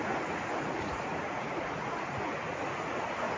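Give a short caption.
Steady rush of a waterfall and its stream tumbling over boulders.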